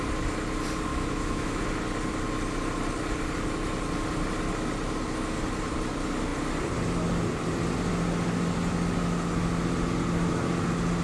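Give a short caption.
Boat engine running steadily, heard from aboard the moving boat.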